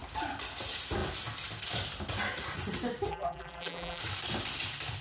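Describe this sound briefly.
A small dog running laps on a wood floor, its claws clicking and skittering.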